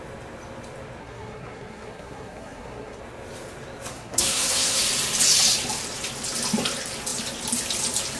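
Bathroom sink tap running, with water splashing as foaming cleanser is rinsed off a face. The running water starts about halfway through and cuts off sharply near the end.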